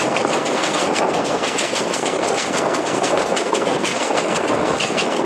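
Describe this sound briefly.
Steady rumble and clatter of a PeruRail train's wheels running on the rails, heard from on board the moving train.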